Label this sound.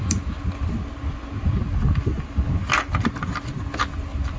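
screwdriver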